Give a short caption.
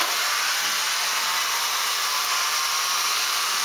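Motorized K'Nex roller coaster running, giving a steady whirring hiss with a faint tone slowly rising in pitch.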